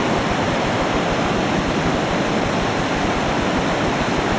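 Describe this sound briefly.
Mountain stream rushing over rocks and small rapids: a steady, unbroken rush of white water.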